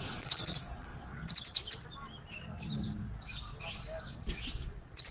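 Small songbirds calling, with three bursts of rapid, high-pitched chips of four or five notes each, about half a second in, one and a half seconds in and near the end. Fainter, scattered chirps fill the gaps between the bursts.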